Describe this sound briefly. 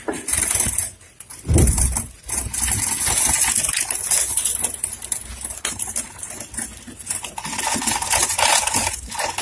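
Gerbils scrabbling and rustling through loose wood-shaving and paper bedding, an irregular rustle that stops and starts, with a few sharp clicks.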